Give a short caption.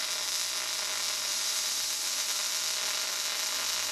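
Welding arc running a continuous bead along the seam of two tacked metal plates: a steady crackling hiss with no break.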